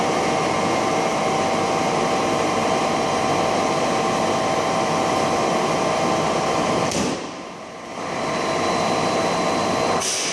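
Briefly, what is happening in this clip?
A large extrusion blow moulding machine running with a steady mechanical hum that carries several fixed whining tones. Four short, sharp bursts break through it during the cycle.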